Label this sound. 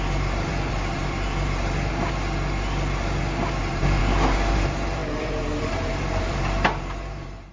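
vehicle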